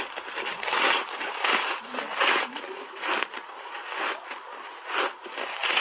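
Refrozen ice bar thickly coated in matcha powder being bitten and chewed: a run of irregular, crisp crunches of breaking ice, each about half a second to a second apart.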